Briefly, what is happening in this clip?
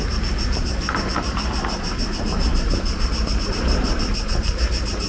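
Steady chorus of insects shrilling, a high, fast-pulsing buzz that never stops, over a low rumble.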